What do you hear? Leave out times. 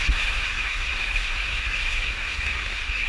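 Water rushing and a steady low rumble as a rider slides down an enclosed tube water slide, with a few short knocks along the way.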